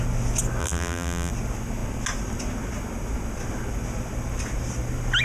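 Pet budgerigars giving a few short, sharp chirps and clicks, then a brief wavering chirp near the end, over a steady low hum.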